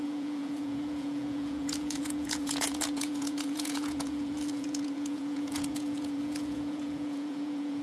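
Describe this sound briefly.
Foil wrapper of a Magic: The Gathering booster pack crinkling and tearing as it is ripped open by hand.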